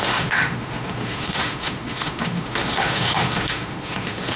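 Hands handling paper and planner stickers: scattered light clicks and paper rustles, the sharpest click about half a second in.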